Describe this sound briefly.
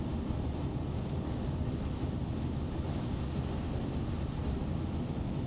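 Steady road and wind noise inside a moving car, a continuous low rumble.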